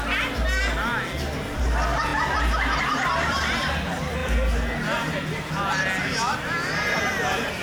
Bestensee, Deutschland - tombola at Gaststätte Seeblick
weekend summer party and tombola, village of Bestensee
(Sony PCM D50, Primo EM172)